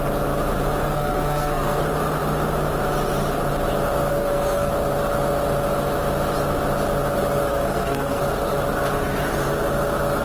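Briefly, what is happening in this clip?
Mercedes-Benz Citaro G articulated bus engine idling with a steady hum while the bus stands still.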